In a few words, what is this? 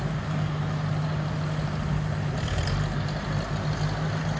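tractor engine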